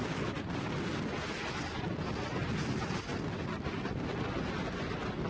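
Strong storm wind buffeting the camera microphone in a steady, heavy rumble.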